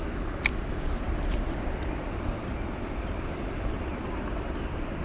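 Steady low outdoor rumble with one sharp click about half a second in and a few faint high chirps near the end.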